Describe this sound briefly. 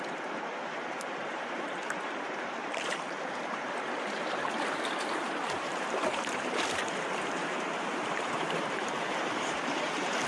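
Rushing, splashing water of a shallow river riffle around a kayak, growing steadily louder as the kayak moves into the fast, choppy water.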